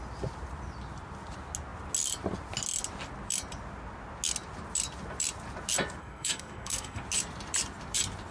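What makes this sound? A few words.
ratchet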